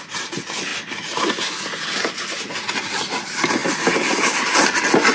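Cardstock being handled and slid against cardstock: irregular rustling and light scraping with small taps.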